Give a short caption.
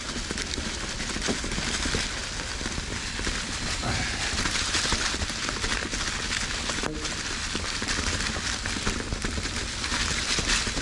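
Fezzari Cascade Peak mountain bike ridden over rough, rocky trail ground: a continuous crackling clatter of tyres and bike rattling over rocks.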